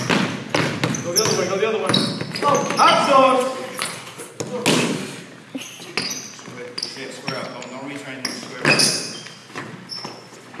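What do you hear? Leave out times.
Basketball dribbled and bounced on a hardwood gym floor, irregular sharp knocks through a pickup game, echoing in the hall, with players' voices calling out at times.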